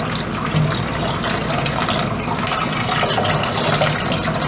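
Kitchen faucet running steadily onto rice in a mesh strainer, the rinse water pouring through into a plastic bowl in a stainless steel sink.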